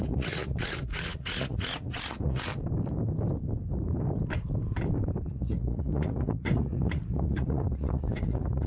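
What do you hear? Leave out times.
Cordless impact driver driving screws to fasten a new wooden hull plank.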